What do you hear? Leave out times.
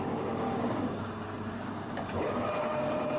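Metal lathe running, its cutting tool turning a metal bar, with a steady whine from the machine.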